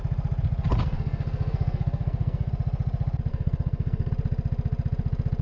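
Vespa Primavera scooter's single-cylinder engine idling just after start-up, a steady, rapid low pulsing, with a single sharp click about half a second in.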